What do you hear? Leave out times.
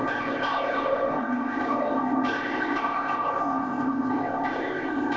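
Several large church bells of Prato Cathedral ringing together in a festive 'distesa', swung full circle so their strokes overlap into a continuous peal.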